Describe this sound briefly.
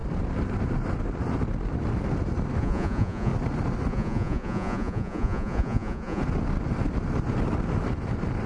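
Wind buffeting the microphone over the steady drone of a Yamaha XT660Z Ténéré's single-cylinder engine cruising at highway speed.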